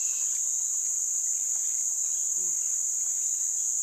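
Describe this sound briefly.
Steady, high-pitched chorus of insects from the riverside forest, unbroken throughout.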